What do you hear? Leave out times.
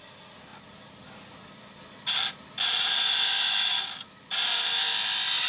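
Vertical band saw cutting sheet steel along a paper template: a steady, high-pitched rasp of the blade teeth in the metal.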